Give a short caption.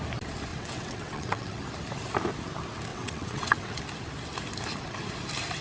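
Open wood fire with a few sparse crackles and pops over a steady low background noise.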